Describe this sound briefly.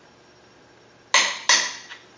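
Click-type torque wrench pulling up the main bearing cap bolts of a small-block Chevy 350 to 65 ft-lb.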